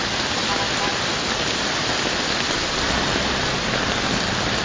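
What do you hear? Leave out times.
Heavy rain pouring steadily onto a flooded street, a continuous even hiss of rain on standing floodwater.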